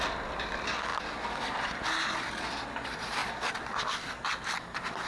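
Wire shopping cart pushed across a concrete store floor: its wheels rolling and the basket rattling, with scattered sharp clacks, the sharpest about a second in.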